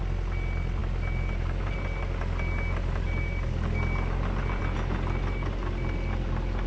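Mini excavator's engine running steadily as the machine travels on its tracks, with its travel alarm beeping steadily about three times every two seconds. Sharp clanking and rattling near the end.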